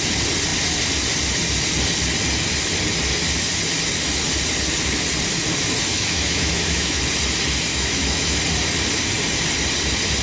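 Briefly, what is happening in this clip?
GWR 1600 class pannier tank locomotive No. 1638 standing with steam blowing off, a loud, unbroken hiss.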